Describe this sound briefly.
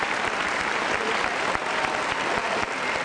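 Crowd applauding: dense, steady clapping throughout.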